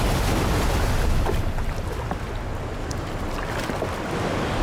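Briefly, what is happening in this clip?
Water from a breaking wave in a wave tank crashing and rushing over a scale model ship, swamping its deck.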